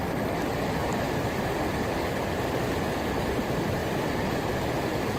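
Steady rushing of flowing water, an even hiss-and-rumble that does not change.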